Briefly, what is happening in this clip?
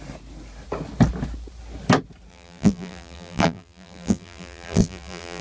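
Plastic fasteners of an Audi A2's tailgate trim panel popping into their holes as the panel is pressed on by hand: a long irregular run of sharp pops and knocks.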